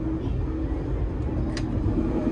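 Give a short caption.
Inside a Tri-Rail commuter train with Hyundai Rotem bi-level coaches: the steady rumble and rattle of the moving train, with scattered sharp clicks and knocks.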